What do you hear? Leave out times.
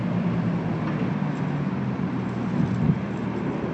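Liebherr A 904 C Litronic wheeled excavator's diesel engine running with a steady hum, mixed with the wash of passing road traffic.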